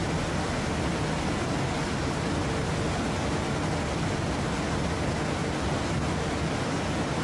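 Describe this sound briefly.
Steady heavy rain: a dense, even hiss with no breaks or single drops standing out.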